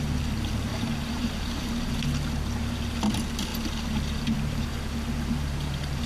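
Outboard motor running steadily, a low even drone. A single sharp knock about three seconds in.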